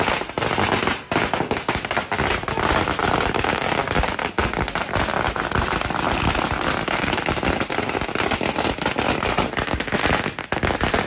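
Firecrackers going off in a rapid, irregular stream of bangs that stops suddenly near the end.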